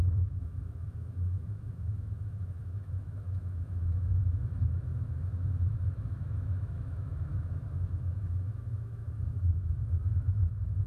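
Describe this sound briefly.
Hyundai Coupé with a 1.6-litre 16-valve four-cylinder, driven at a steady, unhurried pace: a deep, even engine and road rumble.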